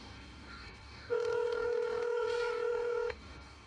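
Ringback tone of an outgoing phone call played over a smartphone's loudspeaker: one steady ring about two seconds long, starting a little over a second in, while the call waits to be answered.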